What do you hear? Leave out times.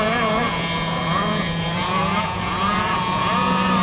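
Gas-powered RC hydroplane boat's small two-stroke engine running at high revs, its pitch repeatedly dipping and rising again as the boat speeds and turns across the water.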